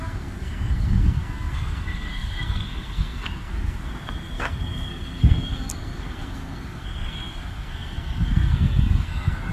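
Outdoor ambience: an uneven low rumble with faint, short, high chirping tones and a couple of soft clicks near the middle.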